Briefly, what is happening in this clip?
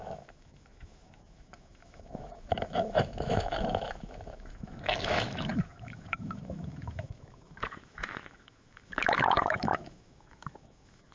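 Water gurgling and bubbling around a submerged camera, in irregular bursts.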